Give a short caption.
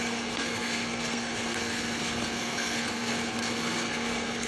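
Hottop coffee roaster running with a steady motor and fan hum.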